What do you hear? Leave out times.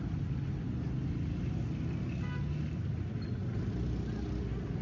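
Chapli kebabs deep-frying in a large karahi of oil, a steady sizzle over a low rumble of street traffic.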